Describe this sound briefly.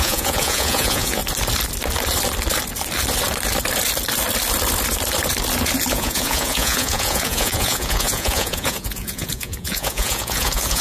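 Mountain bike rolling fast down a dirt forest trail: knobby tyres crackling over dry fallen leaves, with a constant run of small clicks and rattles.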